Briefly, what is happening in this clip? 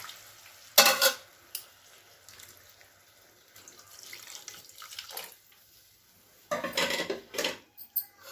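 Hot water pouring from an electric kettle into a pan of fried potatoes and masala: a steady splashing pour.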